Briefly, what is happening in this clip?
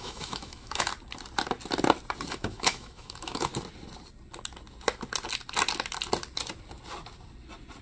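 Hands crinkling and tearing open a small plastic blind bag, with a cardboard box flap handled along the way.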